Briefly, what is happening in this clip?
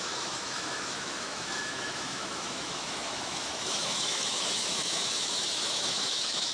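Model trains running on a holiday display layout: a steady rolling whir and clatter of wheels on track.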